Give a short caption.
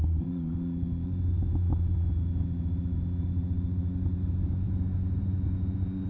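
Motorcycle engine running at steady cruising revs under the rider.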